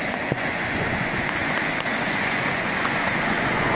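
Muddy floodwater rushing and churning, a steady rush with a few faint clicks of splashing.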